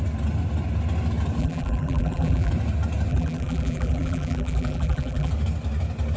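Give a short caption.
1967 Camaro drag car's V8 engine running steadily at idle as the car rolls slowly away down the driveway.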